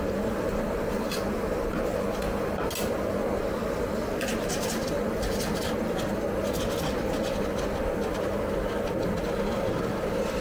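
Metal spatulas scraping and clicking on a frozen steel ice cream roll plate: sharp clicks about one and a half and two and a half seconds in, then a run of scrapes in the middle. Underneath is a steady mechanical hum.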